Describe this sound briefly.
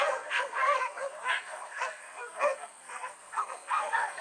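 A pack of hunting dogs barking and yelping at once, many voices overlapping without a break.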